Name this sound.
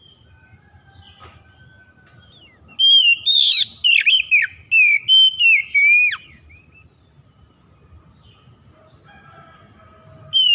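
magpie-robin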